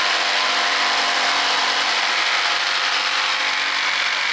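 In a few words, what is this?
jigsaw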